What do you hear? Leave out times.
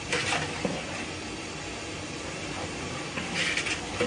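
Sliced onions deep-frying in hot ghee in a large metal pot.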